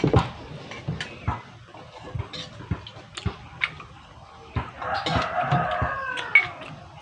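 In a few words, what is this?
rooster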